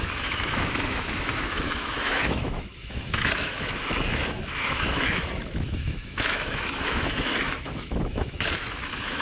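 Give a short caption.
Wind buffeting an action camera's microphone as a mountain bike descends a dirt trail at speed, with knobby tyres rolling on packed dirt and the bike rattling. The noise swells and fades, with several brief dips.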